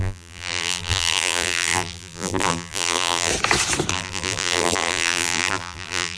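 Sheets of vinyl wall decals on paper backing being handled and flipped, crinkling and crackling in irregular bursts, with a few sharp crackles.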